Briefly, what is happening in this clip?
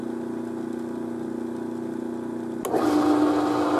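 Disc sander's motor running with a steady hum while the corners of an MDF part are rounded on the disc.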